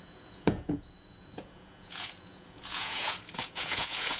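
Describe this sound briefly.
A few short high beeps.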